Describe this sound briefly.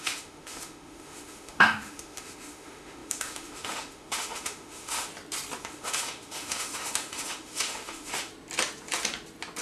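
Paint-loaded freezer paper dabbed and pressed again and again against paper on an easel.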